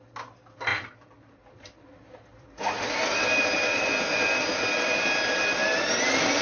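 Electric hand mixer switched on about two and a half seconds in, its motor whirring steadily as the beaters whip an egg batter in a bowl; the pitch rises slightly near the end. A few light knocks before it starts.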